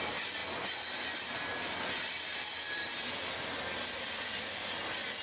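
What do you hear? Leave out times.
Norfolk Southern diesel freight locomotives approach and pass close by, engines running.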